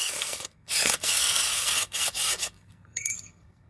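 Cordless drill/driver backing a screw out of a handrail's base plate anchored in concrete, running in a few stop-start bursts over the first three seconds. About three seconds in comes a short metallic clink that rings briefly.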